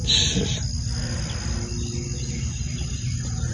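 Outdoor background noise with a steady high-pitched insect drone and a low rumble, and a short high sound about half a second in.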